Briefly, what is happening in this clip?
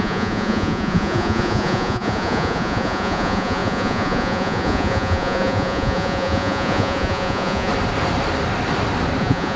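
City bus engine and road noise heard from inside the bus as it drives, a steady hum with engine tones.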